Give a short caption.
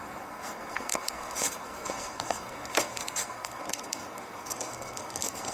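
Cardboard product box being handled and opened by hand: a string of irregular sharp clicks, taps and scrapes.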